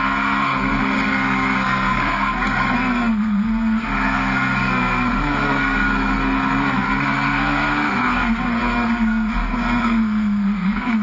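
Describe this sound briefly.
Racing touring car engine heard from inside the cockpit, revving up and falling back in long sweeps as the driver accelerates, brakes and changes gear.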